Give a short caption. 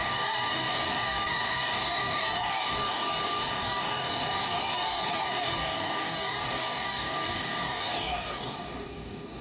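Celestron CGX equatorial mount's drive motors whining through a slew.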